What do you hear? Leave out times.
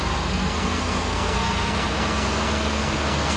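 Heavy diesel engines running steadily.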